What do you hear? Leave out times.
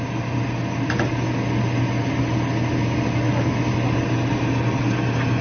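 A steady low hum with an even rushing noise, as of a running fan or motor.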